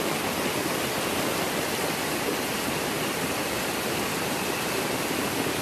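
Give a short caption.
Muddy floodwater of a river in flash flood rushing past in a steady, heavy torrent.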